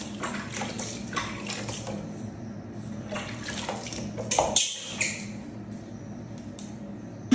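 Water splashing and trickling in a plastic basin as a baby monkey is washed by hand: irregular small splashes, with a louder splash a little past four seconds in. A brief louder sound cuts in right at the end.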